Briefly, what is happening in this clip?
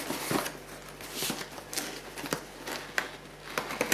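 A cardboard shipping box being opened with scissors and by hand: irregular crinkling, scraping and tearing of cardboard and packing tape, with a few sharper clicks.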